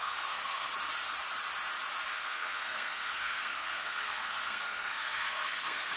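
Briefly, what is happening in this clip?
Steam hissing out of a Philips electric pressure cooker's release valve, held open by hand to let the pressure out after cooking.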